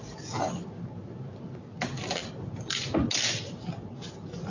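Packaging being handled during an unboxing: plastic wrapping rustling and cardboard gift boxes knocking and scraping, in a few short bursts about two and three seconds in.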